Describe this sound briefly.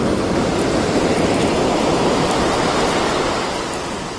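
Ocean surf washing onto the beach, with wind on the microphone.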